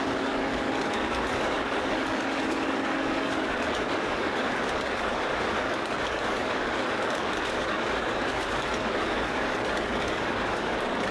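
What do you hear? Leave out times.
O scale model freight train rolling past, its metal wheels running over the track in a steady rumble with fast, dense clicking from the rail joints.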